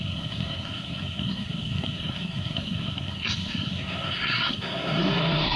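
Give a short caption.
A car drives up.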